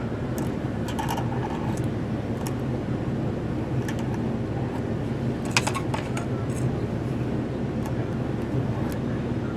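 Small ticks and light scratches of a metal quill pen nib working on a glass sheet, with one sharper click about five and a half seconds in, over a steady low room hum.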